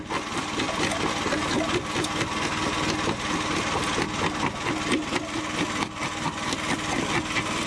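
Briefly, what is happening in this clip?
Homemade jaw crusher working on chunks of concrete: its engine runs steadily while the jaws crunch and crack the concrete, with many sharp irregular knocks of breaking stone.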